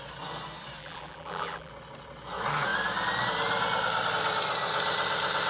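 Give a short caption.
Radio-controlled scale semi-truck driving under a heavy lumber load, its motor running in surges, the pitch rising and falling as it pulls.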